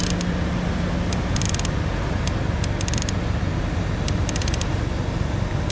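Steady low rumble of a boat's engine running, under water and wind noise; a low hum in it drops away about one and a half seconds in.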